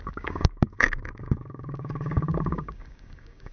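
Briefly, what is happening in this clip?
A few light handling clicks.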